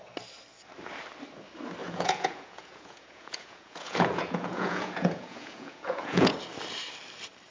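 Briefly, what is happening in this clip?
Wooden chair frame and loose wood pieces being handled on a worktable: irregular knocks, clunks and scraping as the parts are set down and fitted together.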